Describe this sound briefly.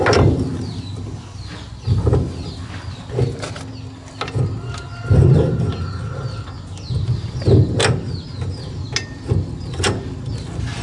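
Metal clinks and knocks at irregular intervals as hand tools and parts are worked on a rickshaw drive shaft's universal-joint flange at the rear axle.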